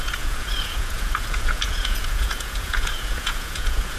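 Hooves of a group of Icelandic horses on wet sand, coming as scattered irregular clicks and thuds, over a steady low wind rumble on the microphone.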